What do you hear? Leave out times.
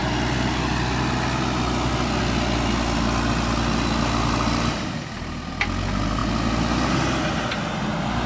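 JCB 3DX Super backhoe loader's diesel engine working under load as its front bucket pushes soil, the engine note rising and falling with the throttle.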